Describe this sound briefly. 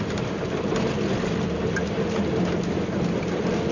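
Pickup truck engine running steadily under load while plowing snow, heard from inside the cab, with scattered knocks and rattles throughout.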